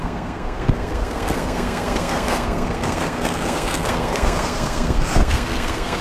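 Black plastic trash bag rustling and crinkling as it is pulled and bunched off an engine block, with a sharp knock about half a second in and another near the end.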